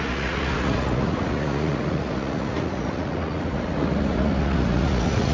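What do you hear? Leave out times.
Diesel engine of a tracked excavator working, its pitch rising and falling with the load, over a steady wash of mechanical noise.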